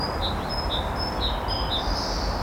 St Michael's Church, Lyndhurst, UK - 006 Birdsong, gunshots, bells